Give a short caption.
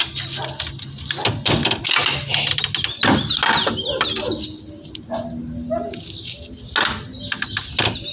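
Scattered sharp clicks and knocks of hands and a tool working at a diesel engine's timing belt tensioner while its locking pin is pulled, with birds chirping in the background.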